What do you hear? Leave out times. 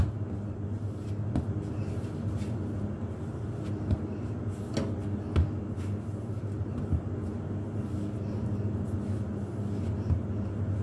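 Bread dough being kneaded by hand on a floured countertop: now and then a sharp knock or thump.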